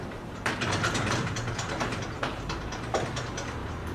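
Chalk writing on a blackboard: a quick, uneven run of taps and scratches as the chalk strikes and drags across the board, starting well under a second in and stopping shortly before the end.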